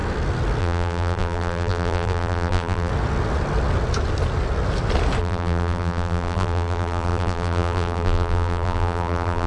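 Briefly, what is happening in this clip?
Steady low rumble of wind on the microphone of a moving bicycle, with city motor traffic running alongside.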